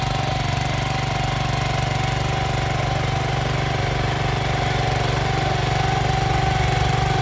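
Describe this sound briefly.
Small walk-behind power tiller's engine running steadily while its tines work the soil, with a constant hum.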